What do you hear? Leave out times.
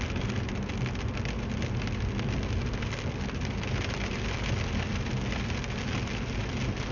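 Steady rain on a moving car together with the hiss of tyres on a wet road, heard from inside the cabin over a constant low road rumble.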